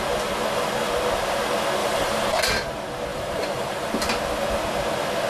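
A fan whirring steadily with a faint hum, most likely the stove's exhaust fan. A short sharp clatter comes a little past the middle, and a fainter one about a second and a half later.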